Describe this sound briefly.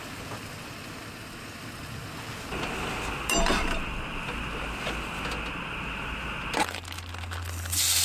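Food sizzling in a frying pan on a camp gas stove, with a few clicks of metal tongs on the pan.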